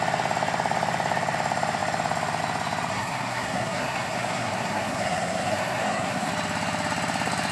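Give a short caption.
Two-wheel walk-behind tractor's single-cylinder diesel engine running steadily under load as it pulls a plough through a flooded rice paddy.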